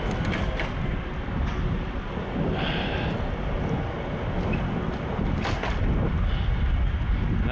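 Wind rushing over the microphone of a camera worn by a cyclist riding along a street, a steady low rumble with a few short clicks.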